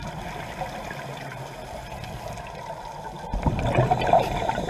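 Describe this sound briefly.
Muffled underwater sound inside a camera housing on a scuba dive: a diver's exhaled regulator bubbles gurgle in several swells.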